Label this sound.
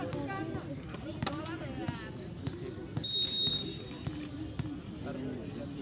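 referee whistle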